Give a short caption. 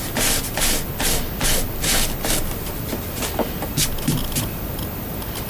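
Paper towel rubbed and crumpled by hand.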